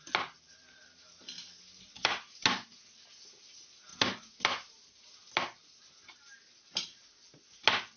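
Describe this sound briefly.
Chef's knife chopping a cucumber into thick rounds on a wooden cutting board: about a dozen sharp knocks as the blade goes through and hits the board, irregularly spaced and often in quick pairs.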